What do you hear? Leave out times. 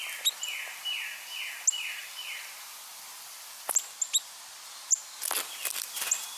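Backyard birds calling.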